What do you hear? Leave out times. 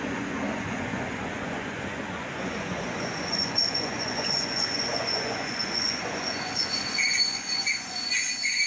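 Pasažieru vilciens electric multiple-unit train running in along the platform.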